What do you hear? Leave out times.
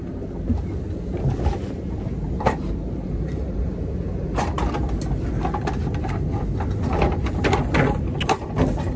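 Aluminium trailer side boards being handled by hand, with repeated irregular metallic knocks, clanks and scrapes. A steady low hum runs underneath.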